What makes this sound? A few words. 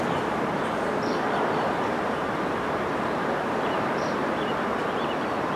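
bird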